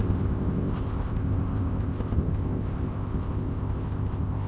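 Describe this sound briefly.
Car driving along: a steady, unbroken rumble of engine, tyre and wind noise.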